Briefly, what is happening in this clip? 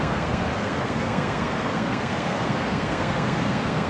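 Ocean surf breaking over a rocky reef and washing up the shore, a steady rush of noise with no distinct single wave crashes, and wind buffeting the camcorder microphone.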